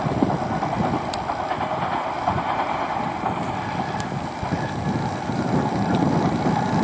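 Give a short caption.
Tobu 500 series Revaty electric express train, two three-car sets coupled, running past at a distance with a steady rail noise, mixed with wind buffeting the microphone.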